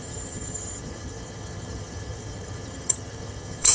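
Portable induction heater with a faint, steady high-pitched whine that steps up in pitch about a second in, then two sharp clicks near the end, the second louder.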